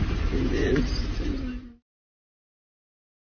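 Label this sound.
hum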